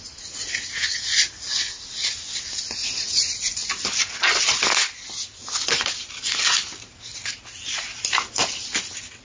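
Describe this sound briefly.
A roll of thin printed paper from a Phomemo thermal mini printer being handled and unrolled in the fingers: paper rustling and crinkling in two spells.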